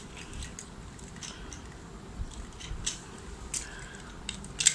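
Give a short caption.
Scattered sharp plastic clicks and clacks from handling a plastic Beyblade top and its launcher.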